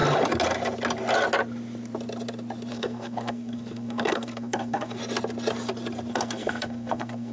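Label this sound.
sewing machine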